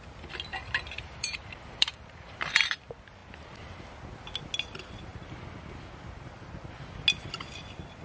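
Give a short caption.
Wood fire crackling with scattered sharp pops under a hanging metal camp kettle, and metallic clinks from the kettle and its wire bail handle in a few clusters.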